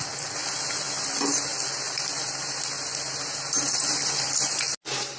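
Colocasia leaf pakoras deep-frying in hot mustard oil: a steady sizzle with sharp pops now and then. It cuts off abruptly about four and a half seconds in, leaving a low steady hum.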